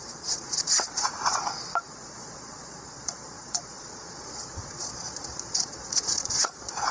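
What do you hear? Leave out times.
Steady high-pitched chorus of insects, likely crickets, with scattered sharp clicks and a few short scrapes over it.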